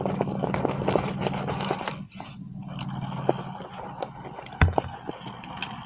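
Axial SCX10 Pro scale RC rock crawler climbing over rocks: a low steady drivetrain hum for the first two seconds, with tyres and chassis clicking and crunching on stones and dry leaves throughout. One heavy thump comes about five seconds in.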